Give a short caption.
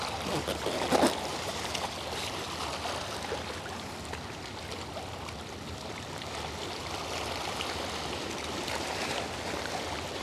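Small sea waves washing and lapping over shoreline rocks, swelling and easing.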